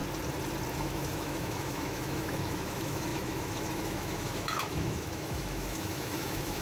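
Onion-tomato masala frying in hot oil in a pan, a steady sizzle, as a watery spice mix is poured in and stirred through with a wooden spatula. A light tick about four and a half seconds in.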